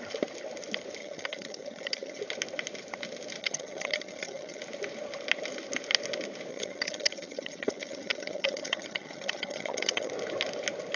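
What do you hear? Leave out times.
Underwater sound picked up by an action camera in its waterproof housing: a steady hum with many scattered sharp clicks and crackles.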